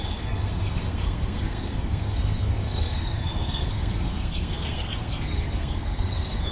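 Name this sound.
songbirds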